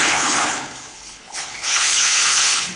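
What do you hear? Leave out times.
A broom sweeping a bare cement floor.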